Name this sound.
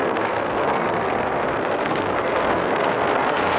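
aircraft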